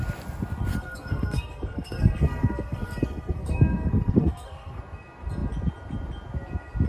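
Wind chimes ringing: several clear tones struck at irregular moments and left to ring on, over an uneven low rumble of wind on the microphone.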